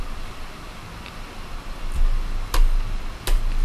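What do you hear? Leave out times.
Computer input clicks.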